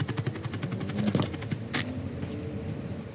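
A felting needle jabbing repeatedly through wool into a foam pad: faint, quick ticks several a second, growing sparser after about two seconds, with one sharper click about two seconds in.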